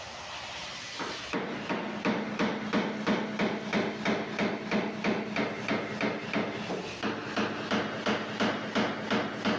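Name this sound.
tap-down tool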